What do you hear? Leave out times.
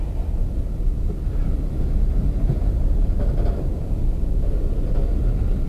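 Empty coal hopper cars rolling past close by.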